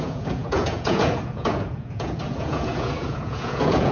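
Refrigerator being opened and searched: several short knocks and rustles, with the loudest thump about four seconds in.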